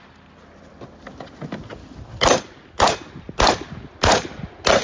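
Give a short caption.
Benelli M2 semi-automatic shotgun firing six shots at targets.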